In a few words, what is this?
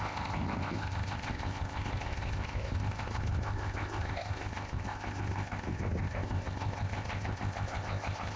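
boat engine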